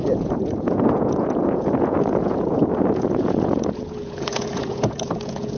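Water slapping and sloshing against a kayak hull, with wind buffeting the microphone. A few sharp clicks come near the end.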